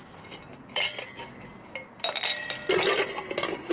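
Ice cubes dropped by hand into a stemmed wine glass: a few sharp clinks, one about a second in and two close together a little after two seconds, the glass ringing briefly after them.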